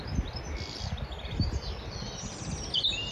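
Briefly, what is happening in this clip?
Several songbirds singing together: many short overlapping chirps, trills and warbles. Irregular low rumbles run under them.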